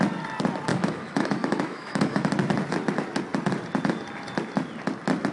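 Aerial fireworks shells bursting in quick succession: dense, overlapping bangs and crackles with no pause between them.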